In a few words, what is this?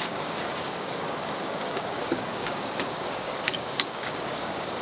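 ambient noise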